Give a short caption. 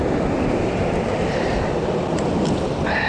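Wind buffeting the microphone over the wash of waves against a rocky shore, a steady rushing noise.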